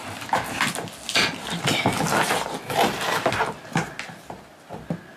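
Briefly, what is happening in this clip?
Cardboard box being opened by hand: flaps lifted and scraping against each other, with irregular sharp taps and rustles of handled packaging.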